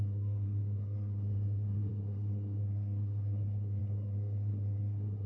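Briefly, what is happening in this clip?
Steady cabin noise of a CRJ-700's rear-mounted General Electric CF34-8C turbofans in the climb, heard from a seat near the tail: a strong, even low drone with faint steady engine tones above it.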